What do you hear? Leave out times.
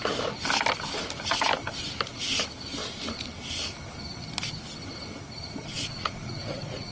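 Scattered clicks and knocks.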